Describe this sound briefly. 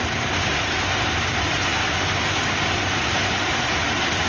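Steady rain falling on banana plants, an even, unbroken hiss of rainfall.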